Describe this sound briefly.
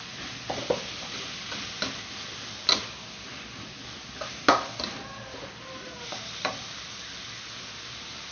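Minced pork and chillies sizzling in a hot wok while a metal spatula scrapes and clacks against the pan.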